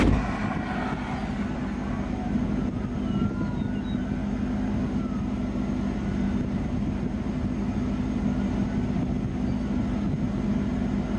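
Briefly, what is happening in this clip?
Distant sirens wailing, their pitch sliding up and down and several overlapping, over a steady low hum of an idling vehicle engine.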